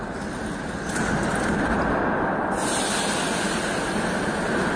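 Metro train at the platform: its doors shut with a knock about a second in, a sudden hiss of air starts a little later, and near the end the train gets louder as it begins to pull out.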